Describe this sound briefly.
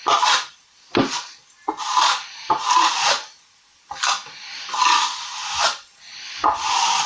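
A plastering float rubbing over a freshly skimmed multi-finish plaster coat on a wall, going back over it to flatten out imperfections.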